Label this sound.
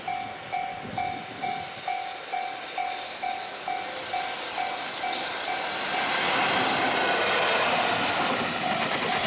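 crossing bell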